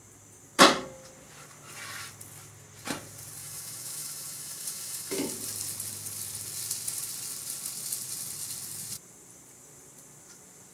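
Naan sizzling in a hot skillet, a steady hiss that stops suddenly near the end. Near the start a sharp metallic clink of the glass pan lid being handled, then a lighter knock, and about halfway a dull slap as the bread is flipped.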